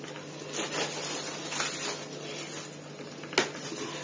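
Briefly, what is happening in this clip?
Clear plastic sheet crinkling and rustling as hands lift it to roll a slab of frozen ice cream, with a few light knocks against a wooden board. A faint low hum sits underneath.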